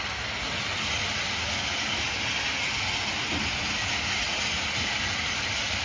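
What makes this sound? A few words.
conveyor belt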